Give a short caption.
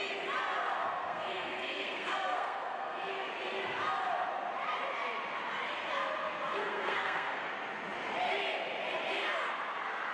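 Cheerleading squad shouting a rhythmic cheer in unison, the words coming in short repeated blocks.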